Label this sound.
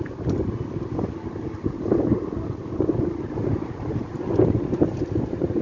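wind noise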